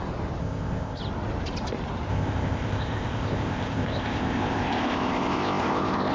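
A car driving past close by, its tyre and engine noise swelling from about four seconds in, loudest a little past the middle, then easing off, over a steady low street rumble.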